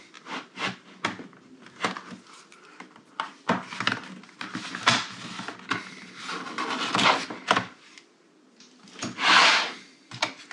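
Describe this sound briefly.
Plastic bottom cover of a Dell G15 laptop being pried loose with a plastic pry wedge: irregular clicks and snaps as the case clips let go, mixed with plastic scraping and rubbing and a few longer scrapes as the laptop is handled on the desk.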